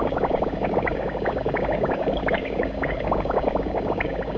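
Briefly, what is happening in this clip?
Water bubbling steadily through a glass oxygen humidifier bottle at a hospital bedside, a dense fine crackle of small bubbles over a low steady hum.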